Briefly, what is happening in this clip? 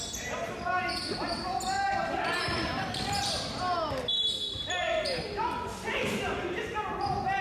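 A basketball being bounced on a hardwood gym floor, with players' and spectators' voices echoing in a large gym.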